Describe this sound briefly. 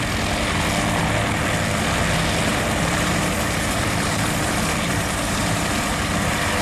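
Kawasaki OH-6D light helicopter's turboshaft engine and rotor running steadily, a dense rotor noise with steady engine tones, as it lifts off into a low hover.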